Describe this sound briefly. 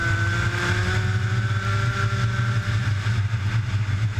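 Two-stroke kart engine revving hard on track.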